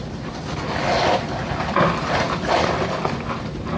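Hands rummaging through crinkle-cut paper shred filler in a cardboard box: faint rustling in a few short bursts, with a sharp click about two seconds in and another shortly after three seconds as a plastic-wrapped item is lifted out.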